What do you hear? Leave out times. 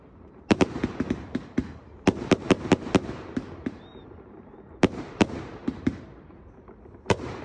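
Aerial fireworks bursting in rapid volleys.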